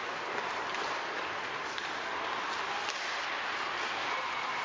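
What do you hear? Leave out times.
Ice hockey practice on an indoor rink: a steady wash of skate blades on the ice and players' voices, with frequent short sharp clacks of sticks and pucks and pucks striking the boards, ringing in the large hall.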